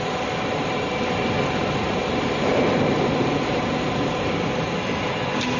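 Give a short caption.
Steel rail roll forming machine running: a steady mechanical drone from the drive and forming rollers with several held tones in it, broken by occasional sharp knocks.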